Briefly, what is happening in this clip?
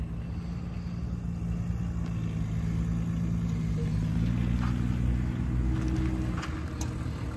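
Diesel engine of a Pinzgauer 718 six-wheeler crawling over dirt mounds, its pitch rising and falling as the throttle is worked, getting louder as the truck nears.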